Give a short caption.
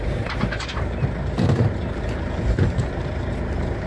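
A truck engine running steadily at idle.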